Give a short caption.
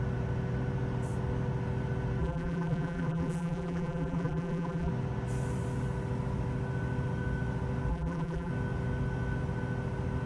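Inside a Great Western Railway Class 166 diesel multiple unit.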